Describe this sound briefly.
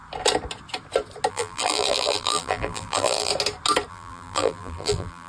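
Clockwork of a 1901 Waterbury wind-up alarm clock clicking as a key on its back is turned by hand: bursts of rapid clicks with short pauses between them.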